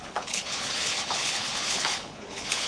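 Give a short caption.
Steady room noise with faint rustling and a few light clicks.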